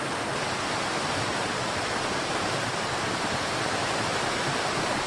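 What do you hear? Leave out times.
Waterfall: the steady rush of falling water, an even hiss with no breaks or changes.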